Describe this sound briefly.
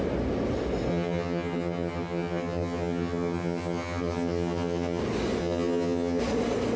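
Electric commuter train running on the rails, a steady droning hum over rolling wheel noise.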